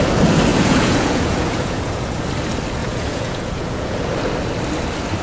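A steady rushing noise, like wind or surf, that fades gradually.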